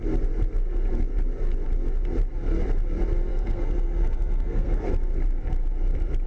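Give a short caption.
All-terrain vehicle's engine running as it drives over a dirt trail, its note rising and falling with the throttle, with frequent knocks and rattles from the rough ground.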